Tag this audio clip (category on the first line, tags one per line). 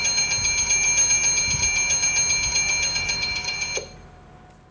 Soundscapes > Urban
platform
arriving
departure
railway
train
chime
Bell
station
trill
alarm